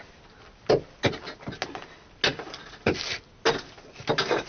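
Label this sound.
knocking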